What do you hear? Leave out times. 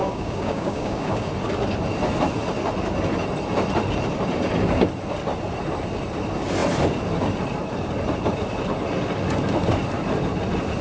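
Ffestiniog Railway narrow-gauge train running, heard from inside the carriage: a steady rumble of wheels on the track with occasional short knocks.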